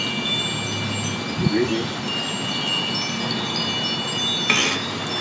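Chimes ringing, several high tones sounding and fading and overlapping one another throughout. Two brief louder sounds break in, a short low one about two seconds in and a short hiss-like one near five seconds.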